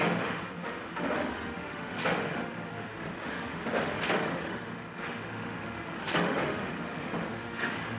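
Hand-fed platen sheet-cutting machine running, its platen closing with a sharp thump about once a second over a steady motor hum.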